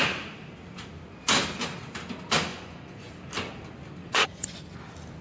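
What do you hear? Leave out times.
Sharp knocks and clacks of an aluminium spandrel door frame and its panels being handled and fitted together: a handful of separate hits at irregular intervals, each with a short ringing tail.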